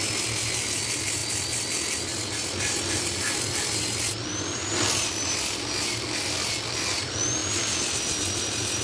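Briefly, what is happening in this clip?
Electric angle grinder with a sanding disc running against a wooden bowl's edge, a steady grinding rush under a high motor whine. The whine sags and climbs back several times as the disc works the wood.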